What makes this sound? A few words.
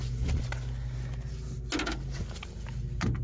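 cordless driver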